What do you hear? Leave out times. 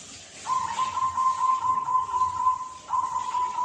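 Young zebra dove (perkutut) cooing.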